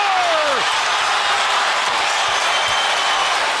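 A sportscaster's drawn-out goal call falls in pitch and trails off within the first second. Steady arena crowd noise from the hockey crowd follows.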